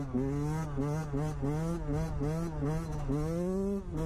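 Yamaha YZ125 two-stroke motocross bike engine revving hard under the rider, its pitch dipping and climbing back again and again as the throttle is worked, then a longer climb that drops sharply near the end.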